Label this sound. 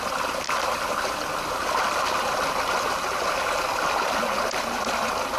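flood water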